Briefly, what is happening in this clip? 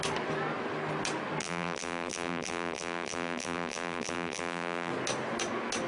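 Hammer driving a tent peg into the ground.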